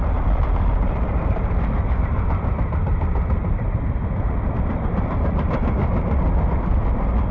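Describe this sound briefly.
Long freight train of tank cars, gondolas and boxcars rolling past close by: a loud, steady rumble of steel wheels on rail.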